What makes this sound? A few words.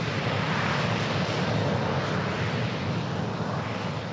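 jet engine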